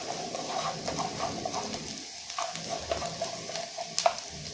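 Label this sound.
frying pan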